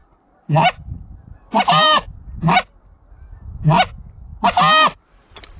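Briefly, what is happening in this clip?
Canada geese honking.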